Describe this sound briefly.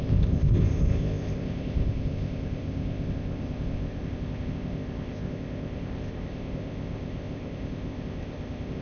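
Excavator's diesel engine and hydraulics running steadily, heard from inside the operator's cab.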